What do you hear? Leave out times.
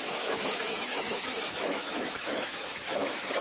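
High-pressure washer jet spraying against a car's side panels, side step and wheel, blasting off mud: a steady hiss with water spattering off the surfaces, the spatter varying as the wand moves.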